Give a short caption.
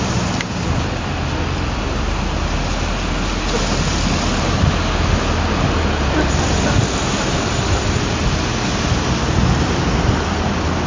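Steady city street traffic noise: the continuous rumble and hiss of passing motor vehicles, with a few faint ticks.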